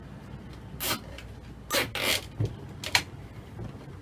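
Plastic cable tie being pulled tight through a plastic bread crate, its ratchet zipping in four short rasps: one about a second in, two close together around two seconds, and a sharper one just after three seconds.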